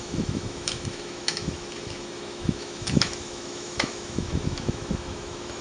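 Plastic snap clips of an Acer Aspire 1551 laptop's screen bezel clicking into place as the bezel is pressed around the lid: a handful of sharp clicks a second or so apart, with soft knocks of plastic being handled between them, over a steady low hum.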